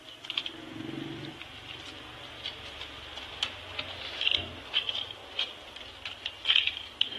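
Coconut-frond leaflets rustling and crackling faintly as they are folded and plaited into a mat, with scattered irregular clicks.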